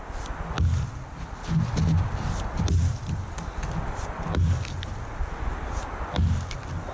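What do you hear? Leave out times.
Cruiser axe chopping into a downed log, bucking it by hand.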